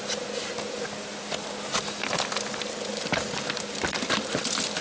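Footsteps crunching and clicking on loose stones and gravel as a man hurries over a rocky slope. The irregular steps begin about two seconds in.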